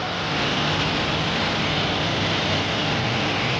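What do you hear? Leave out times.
Honda Africa Twin motorcycle's parallel-twin engine running steadily.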